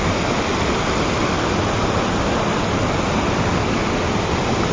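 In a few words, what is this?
stream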